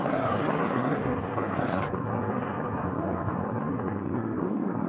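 Rocket exploding at its launch pad: a sudden loud blast at the start, then the continuous rumbling roar of the burning fireball.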